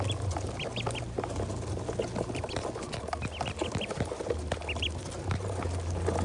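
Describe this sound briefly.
A flock of ducklings peeping, with short high cheeps scattered all through, over a low hum that comes and goes.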